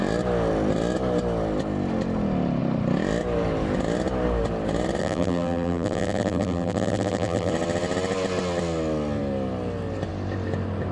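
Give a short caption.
Yamaha RX 100's two-stroke single-cylinder engine revved up and down repeatedly with throttle blips.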